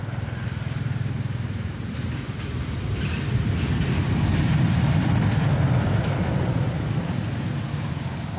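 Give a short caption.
A motor vehicle passing.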